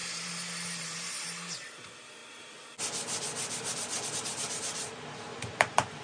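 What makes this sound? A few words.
orbital sander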